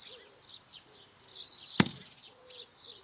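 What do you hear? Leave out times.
A hatchet splitting wood on a chopping stump.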